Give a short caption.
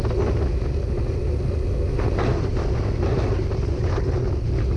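Heavy wind rumble on the microphone of a moving bike, with a steady drone underneath and frequent small knocks and rattles from the ride.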